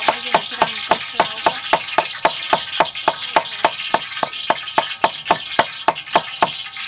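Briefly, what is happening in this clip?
Cleaver chopping dried red chillies on a wooden chopping block.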